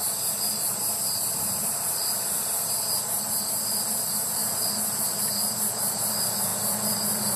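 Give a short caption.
Steady, high-pitched chorus of singing insects with a fast pulsing shimmer.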